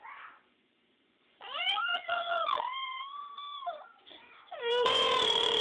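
Infant crying: quiet at first, then a few short wavering wails and a held one, and near the end one long loud wail.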